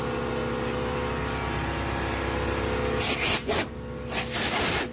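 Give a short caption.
Compressed-air blow gun hissing as it blows debris out from around a truck fender.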